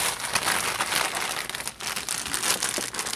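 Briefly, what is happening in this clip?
Packaging crinkling and rustling continuously as the pieces of a boxed figure are unwrapped by hand.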